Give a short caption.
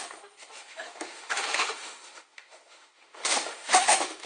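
Cats scrabbling and clawing at a cardboard box.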